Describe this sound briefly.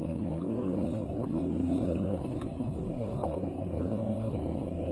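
Dirt bike engine running while being ridden.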